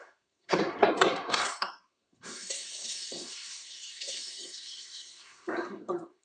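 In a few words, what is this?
faucet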